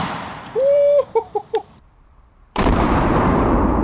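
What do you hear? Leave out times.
AR-15 rifle firing 5.56 XM193 rounds.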